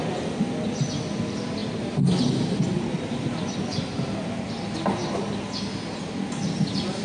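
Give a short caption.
Small birds chirping over and over, short high falling chirps, against a steady background of open-air venue noise.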